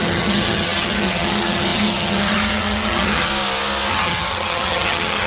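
A pulling tractor's engine running loud and steady, its pitch wavering slightly, until the sound cuts off abruptly near the end.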